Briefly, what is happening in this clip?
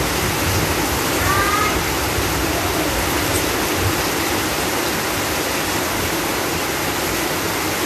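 Steady heavy rain falling, an even rushing hiss. A few brief faint chirps break through it.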